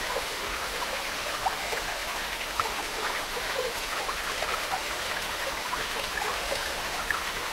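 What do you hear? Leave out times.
Calm river water flowing steadily: a continuous gentle babble sprinkled with small quick splashes and trickles.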